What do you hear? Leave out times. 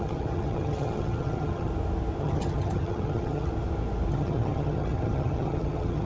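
Scania OmniCity single-deck bus heard from inside the saloon while under way: a steady low engine rumble, with an engine and transmission whine that drifts up and down in pitch and a few light interior rattles.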